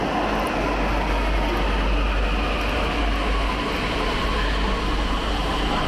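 Delhi Metro train pulling into an underground station platform behind platform screen doors: a loud, steady deep rumble with a rushing roar over it, swelling a little about a half to two and a half seconds in.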